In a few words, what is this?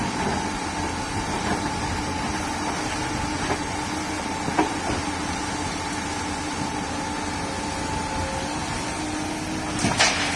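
excavator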